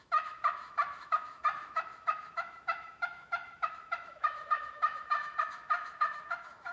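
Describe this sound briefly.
Turkey yelping.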